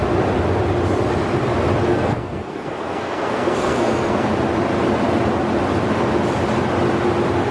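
Onboard dryer blowers of a Ryko SoftGloss MAXX rollover car wash running: a loud, steady rush of air with a low hum under it, briefly dropping in level about two and a half seconds in.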